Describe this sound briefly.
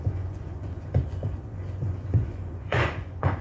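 Wooden spoon stirring thick brownie batter in a metal bowl, knocking against the bowl.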